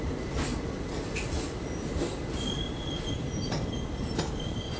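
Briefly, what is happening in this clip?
Passenger train rolling slowly out of a station, heard from the open coach door: a steady low rumble of steel wheels on rail, with scattered clicks as the wheels pass over rail joints and points.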